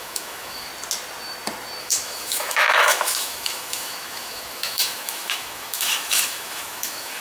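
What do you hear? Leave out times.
Heat transfer vinyl being weeded with a weeding pen.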